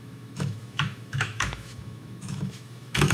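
Computer keyboard keystrokes: a few separate key presses, then a quick run of several keys near the end.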